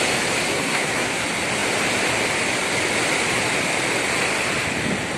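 Floodwater of a swollen river rushing and churning in white water past a concrete causeway, heard as a steady, unbroken rushing noise.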